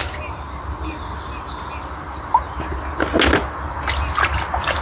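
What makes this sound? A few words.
bucket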